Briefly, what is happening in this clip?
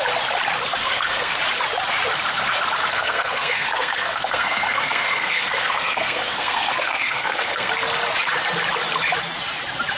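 Steady trickling, bubbling water, an even wash with faint high squeaks through it.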